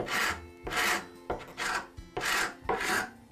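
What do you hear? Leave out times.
A hand file stroking across the edge of an oak scale held in a vise, shaping it down to a template line.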